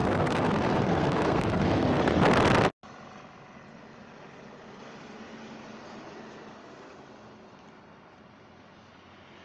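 Loud wind rush on the microphone of a camera on a moving motorcycle, mixed with vehicle noise. It cuts off suddenly about two and a half seconds in, leaving only a faint, steady background.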